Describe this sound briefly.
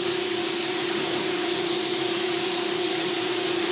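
Gravity-feed spray gun hissing steadily as it sprays paint onto a CNC-cut MDF panel, with a steady hum underneath.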